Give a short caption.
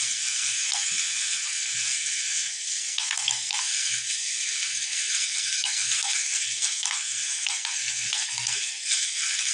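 Mini RC motorcycle running on a tile floor: a steady high hiss from its small electric motor and wheels, with scattered sharp clicks.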